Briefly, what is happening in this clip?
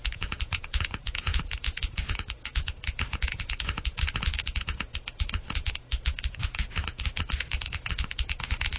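Mechanical keyboard being typed on: stock, factory-lubed Kinetic Labs Moon V2 linear switches in a Momoka Zoo65 with Whale PBT double-shot keycaps, with a marbly bottom-out and no spring or leaf ping.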